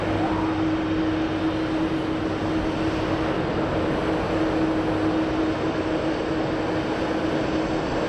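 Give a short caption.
Jet engines of a McDonnell Douglas MD-11F freighter running at low power as it taxis past.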